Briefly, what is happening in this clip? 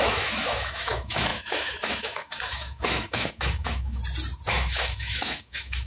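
A deck of tarot cards shuffled by hand.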